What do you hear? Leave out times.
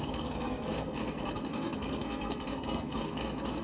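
Cammed, supercharged V8 of a C7 Corvette Z06 idling steadily just after a cold start, with its exhaust valves closed in stealth mode. The passenger-side valve actuator rattle is not occurring while the exhaust is still cold.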